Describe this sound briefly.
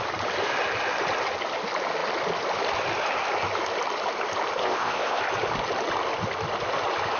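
Mountain stream rushing steadily.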